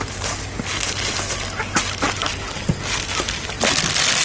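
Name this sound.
plastic gloves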